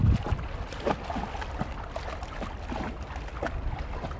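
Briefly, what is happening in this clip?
A Bouvier des Flandres wading through a shallow river, its legs splashing over a steady rush of flowing water, with irregular sharp splashes.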